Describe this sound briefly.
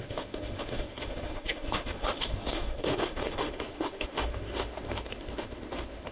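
Close-miked eating sounds: a person chewing fried chicken and rice eaten by hand, with many irregular sharp clicks and crunches from the mouth.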